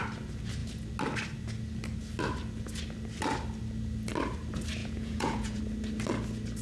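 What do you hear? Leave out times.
Pickleball rally.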